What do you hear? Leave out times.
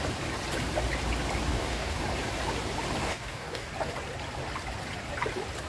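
Small, shallow stream trickling gently over stones, with a few faint clicks.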